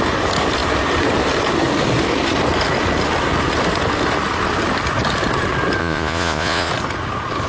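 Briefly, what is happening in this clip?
Motorcycle engine running while being ridden, with wind buffeting the microphone and tyre noise.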